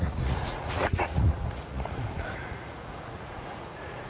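A golf chip shot: a short, sharp click of an iron striking the ball about a second in, over low wind rumble on the microphone.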